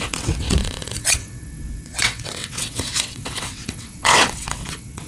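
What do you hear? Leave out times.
Scissors cutting a paper label off a faux fur sheet, with the paper and fur being handled: a few separate sharp snips and crinkles.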